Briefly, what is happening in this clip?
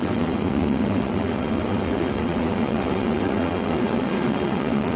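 Locomotives moving slowly along the station tracks: a KORAIL electric locomotive with a 7600-series diesel locomotive. A steady running rumble carries several high whining tones and grows gradually louder.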